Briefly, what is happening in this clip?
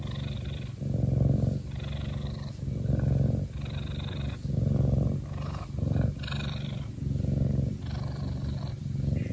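F2 Savannah cat purring loudly and steadily.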